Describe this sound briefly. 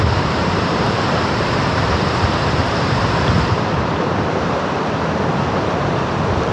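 Shallow river current running over rocks and riffles: a steady rush of flowing water, with some wind on the microphone.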